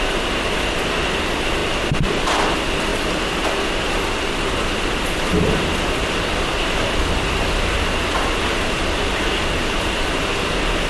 corridors, mladinska - intercom, rain, thunder
Slovenija, 11 May 2014